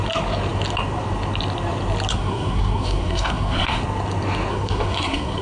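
A person chewing a jelly bean, with a few sharp mouth clicks and smacks.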